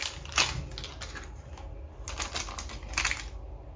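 A small plastic tub of diced cheese being handled on a tabletop: scattered light clicks and taps of the plastic and the cubes shifting inside, with small clusters about two and a half and three seconds in.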